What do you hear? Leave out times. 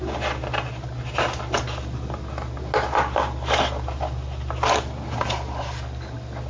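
Hand-handling noises of a repaired power cable and the black plastic housing of an LED disco ball light: scattered sharp clicks and taps with short rustles as the spliced cable is worked and pushed back into the case.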